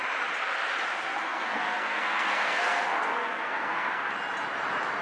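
Double-stack intermodal container train rolling past: a steady rush and rumble of steel wheels on the rails.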